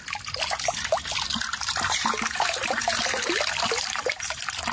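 Pool water trickling and splashing steadily, with many small irregular gurgles.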